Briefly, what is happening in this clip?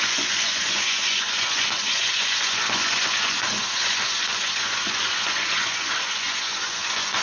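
Pabda fish frying in hot mustard oil in a steel kadai: a steady sizzle, with small scrapes and taps of a metal spatula as the fish are turned over.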